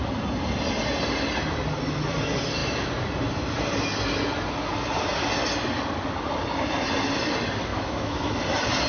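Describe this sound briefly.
Double-stack intermodal freight train of container well cars rolling past close by: a steady rumble of steel wheels on rail with repeated clickety-clack as the trucks pass.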